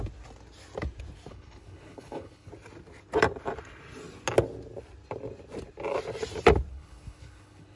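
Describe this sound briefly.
Third-row seat in the boot of a 2018 Peugeot 5008 being folded and raised by hand: a series of knocks and clicks with scuffing between them.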